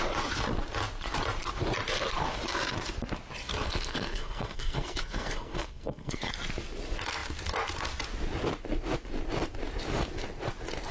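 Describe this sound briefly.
Shaved ice crunched and chewed in the mouth: a dense, continuous crackling crunch.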